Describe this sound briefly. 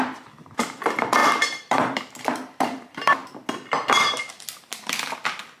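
Kitchen handling sounds in quick succession: glass meal-prep boxes clinking and knocking as they are set on a stone worktop, and a plastic packet of vegetable rice rustling as it is tipped into them.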